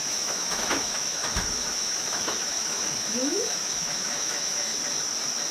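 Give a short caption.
Crickets chirring in one steady, high-pitched, unbroken drone, with a few faint clicks over it.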